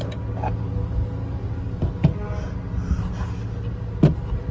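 Plastic power-tool battery housing being handled and pulled off its lithium-ion cell block, with light scraping and small ticks and two sharp knocks, one about two seconds in and a louder one near the end.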